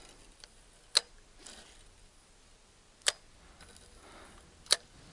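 Four sharp clicks about two seconds apart, with faint rustling between them, from the fishing rod and reel being worked while retrieving a lure.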